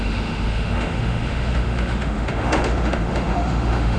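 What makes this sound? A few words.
forklift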